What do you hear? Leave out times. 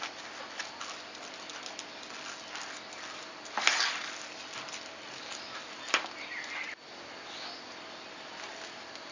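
Spoon and fingers mixing a thick kebab batter in a steel plate: faint scattered clicks of the spoon against the metal and soft scrapes.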